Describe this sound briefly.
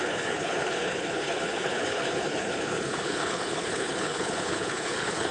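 Vintage brass kerosene pressure stove burning with a steady rushing noise under a glass kettle, the water in it bubbling toward the boil.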